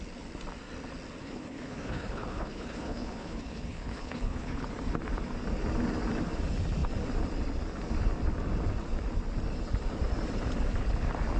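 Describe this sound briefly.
Mountain bike riding down a rough trail.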